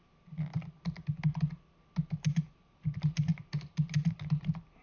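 Typing on a computer keyboard: a run of quick key clicks in four short bursts with brief pauses between them.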